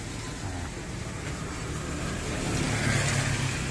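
Road traffic: a motor vehicle's engine running nearby, a steady low hum that grows louder over the last second and a half.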